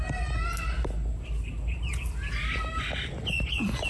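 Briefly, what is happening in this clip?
High-pitched animal calls: chirps and whistles, ending in a run of about four short falling chirps.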